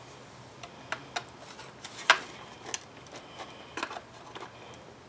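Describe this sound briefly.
Scattered light clicks and taps from the plastic housing and circuit board of an opened Snap-on ACT 5500 halogen leak detector as it is handled and turned over.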